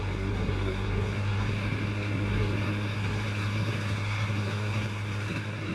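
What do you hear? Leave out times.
Komatsu mini excavator's diesel engine running at working revs while it digs and tracks, its pitch and load shifting several times.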